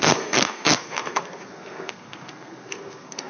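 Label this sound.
ratchet wrench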